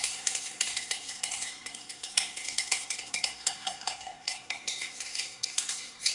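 A wire whisk beating thin tomato sauce in a bowl, its wires clicking quickly and rhythmically against the bowl's sides, several clicks a second.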